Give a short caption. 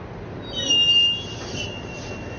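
JR East 205 series 3100-subseries electric trains on the rails.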